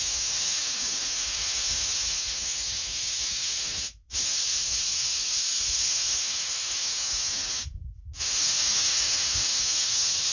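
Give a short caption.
Critter siphon spray gun spraying clear gloss Helmsman spar urethane with compressed air.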